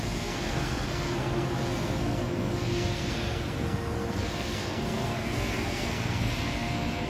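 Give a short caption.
Steady mechanical background noise.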